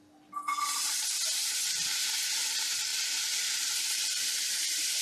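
Chopped pirandai (adamant creeper) stems hitting hot oil in a steel kadai, sizzling loudly from about half a second in and holding steady as the pieces begin to sauté.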